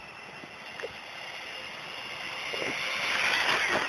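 High-pitched whine of a brushless-motor on-road RC car at speed, growing steadily louder as it approaches and peaking near the end as it passes, at around 50 mph.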